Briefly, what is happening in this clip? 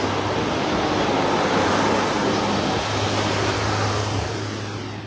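A motor vehicle passing nearby.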